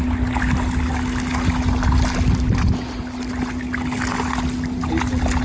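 Cast net being dragged up out of shallow water, splashing and dripping, under wind rumbling on the microphone and a steady low hum. A sharp knock comes a little before halfway.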